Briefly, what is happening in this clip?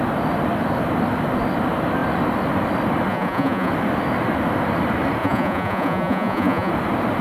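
Steady distant urban hum: a low, even rush of far-off traffic and town noise with no single event standing out.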